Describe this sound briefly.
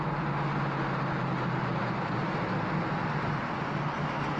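Cars driving at highway speed: a steady engine drone under wind and road noise.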